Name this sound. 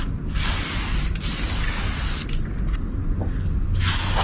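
spray can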